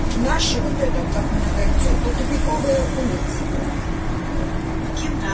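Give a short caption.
Solaris Trollino II 15 AC trolleybus heard from inside, its electric traction motor whining up in pitch as it pulls away and falling as it slows, over a steady hum.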